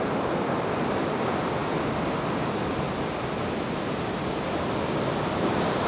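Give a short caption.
Pacific Ocean surf breaking and washing up the beach.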